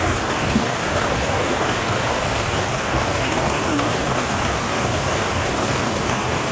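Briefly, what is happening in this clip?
Steady rushing of flowing water from a mountain stream, an even hiss without breaks.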